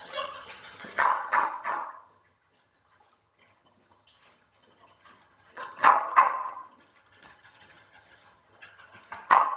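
Dogs barking in short bursts: three quick barks about a second in, two more around six seconds, and a single bark near the end.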